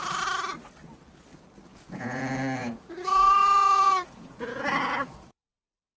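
Sheep bleating: four bleats, the second lower-pitched, the third the loudest and clearest.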